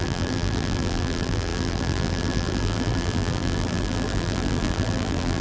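Steady drone of a four-engine turboprop military transport aircraft heard from inside the cockpit, a constant low hum under broad engine and airflow noise.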